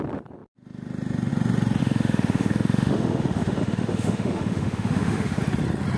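Motorcycle engine running steadily with a rapid even pulse, cut off by a sudden gap of silence about half a second in before the engine sound resumes.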